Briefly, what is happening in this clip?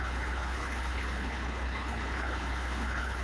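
International 5.9 L six-cylinder diesel engine of a 1992 International 4700 dump truck idling steadily, a constant low drone.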